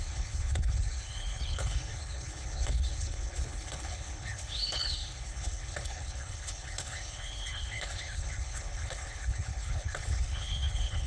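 Hand jab planter (matraca) driven into the soil and worked about once a second to drop corn seed: a sharp click with each stroke and a few dull thuds. A bird calls several times with short arched whistles.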